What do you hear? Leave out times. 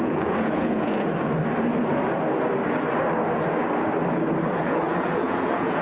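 MiG-29 fighter's twin Klimov RD-33 turbofans heard from the ground as the jet flies overhead: a steady rush of jet noise that holds an even loudness without rising or falling.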